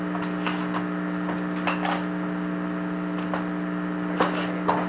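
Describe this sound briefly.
Steady electrical hum from a ghost-box speaker, still going after the app is shut down, with scattered faint clicks and crackles.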